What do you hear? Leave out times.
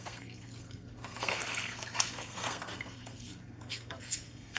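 Red liquid dye sloshing and dripping in an aluminium foil tray as a gloved hand swishes through it, in swells of splashing, with a few sharp clicks.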